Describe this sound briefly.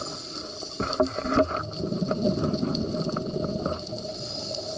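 Underwater sound of a scuba diver's regulator breathing: exhaled bubbles gurgling and rushing in spells.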